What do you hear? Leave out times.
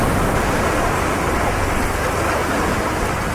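Sea surf washing around shoreline rocks: a steady wash of water that slowly fades out.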